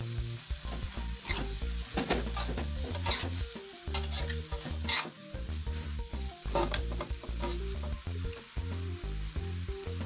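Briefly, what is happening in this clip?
Stir-fry sizzling in a metal wok, with a metal spatula scraping and clinking against the pan again and again as the noodles, vegetables and meatballs are tossed.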